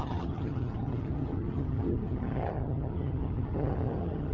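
Honda CBR600RR's inline-four engine running at low revs as the bike rolls slowly off, a steady low drone.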